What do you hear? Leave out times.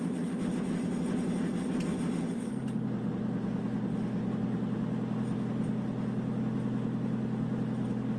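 Schweizer 300CBi helicopter's four-cylinder Lycoming piston engine running steadily after start-up, heard inside the cockpit.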